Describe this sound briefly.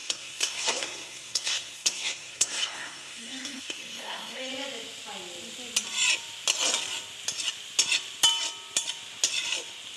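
Sliced onions sizzling in hot oil in a pan, with a steady frying hiss throughout.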